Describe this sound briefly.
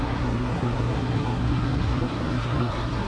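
Yamaha motorcycle engine running steadily under way, with wind rushing over the on-bike microphone.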